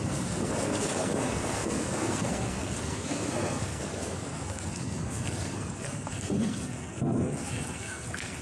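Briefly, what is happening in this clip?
Swimming-pool water trickling and lapping steadily over an overflow edge into a pebble-filled gutter.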